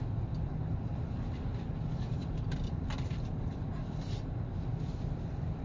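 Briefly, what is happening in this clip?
Inside the cabin of a 2018 GMC Sierra 1500 with the 6.2-litre V8, cruising steadily at about 1,500 rpm while towing an 8,000 lb travel trailer. There is a low, steady hum of engine and road noise, quiet in the cabin, with a few faint clicks.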